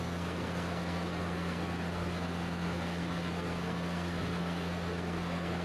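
Steady machine hum: a constant low drone with an even hiss over it, unchanging throughout.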